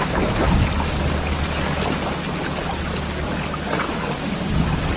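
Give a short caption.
Wind buffeting the microphone, with a low rumble that comes and goes, over calm sea washing around shoreline rocks.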